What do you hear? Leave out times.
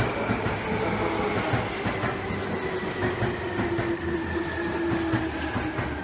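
Seibu 2000 series electric train pulling into the station: a whine that falls slowly in pitch as the train slows. Over it, running noise and the clicking of wheels over rail joints.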